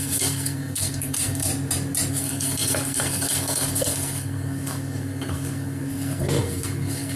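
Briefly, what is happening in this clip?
Wire whisk beaten fast against the sides and bottom of a stainless steel pot, a quick run of metal clicks and scrapes, whisking milk into cooked flour and fat to keep it from going lumpy.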